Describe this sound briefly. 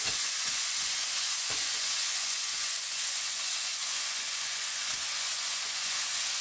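Julienned bellflower root sizzling steadily in hot oil in a frying pan as it is stirred with chopsticks.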